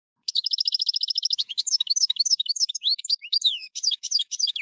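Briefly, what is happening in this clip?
European goldfinch singing.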